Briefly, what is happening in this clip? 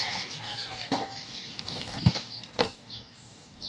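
Rustling, crinkling and knocking of packaging being handled and pulled apart, with irregular sharp clicks. Chickens cluck now and then in the background.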